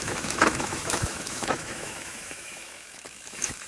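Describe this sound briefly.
Mountain bike riding down a dirt trail through dead bracken: steady tyre and trail noise with the bike rattling.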